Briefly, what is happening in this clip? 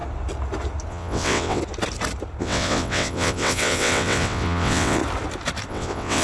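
Irregular crunching footsteps in snow and the rustle and thud of heavy plastic bags of wood pellets being lifted and set down on a small flatcar.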